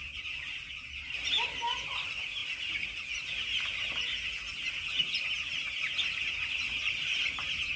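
A large flock of broiler chicks peeping continuously, a dense high chorus of many overlapping chirps that grows louder about one and a half seconds in.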